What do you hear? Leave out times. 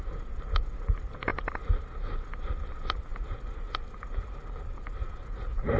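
Handling noise from a camera worn on a walking German shepherd: irregular light clicks and taps from its gear or steps over a low rubbing rumble, with a faint steady high hum.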